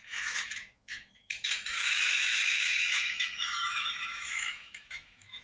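Friction motors of small die-cast metal toy tractors whirring as they are pushed and run along a hard floor: two short spurts, then a longer run of about three seconds with a couple of sharp clicks, dying away near the end.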